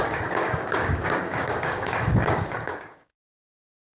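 Hand claps from the audience, a steady run of about three claps a second over faint crowd noise, cutting off suddenly about three seconds in.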